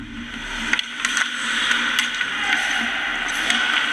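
Ice hockey play heard from beside the net: a loud knock right at the start, then a few sharp clacks of sticks and puck over a steady rink din.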